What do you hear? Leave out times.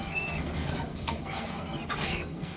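Automatic multi-head wire soldering machine running through its cycle.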